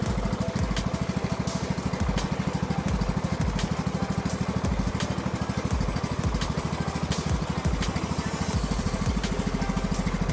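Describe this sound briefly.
Briggs & Stratton engine of a McCulloch M125-97 ride-on lawn tractor running steadily, with a fast, even beat of firing strokes, after its first start following four months of standing.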